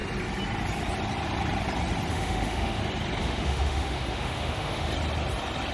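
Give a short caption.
Road traffic on a town street: a steady low hum of passing cars.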